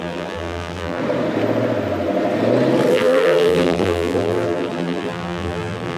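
Ford Mustangs with V8 engines driving off in a line, their engines running low and steady. The sound swells to its loudest about three seconds in as one accelerates past, then eases off.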